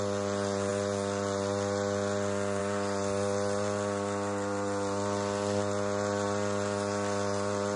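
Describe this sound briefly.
Motorized backpack crop sprayer's pump motor running at a constant speed while spraying, a steady buzzing drone.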